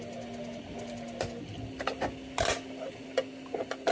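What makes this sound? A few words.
scraper blade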